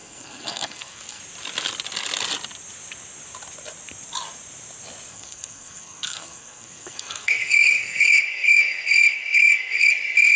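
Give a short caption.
A steady high-pitched insect drone runs throughout, with a few brief crinkles of a plastic snack packet being handled.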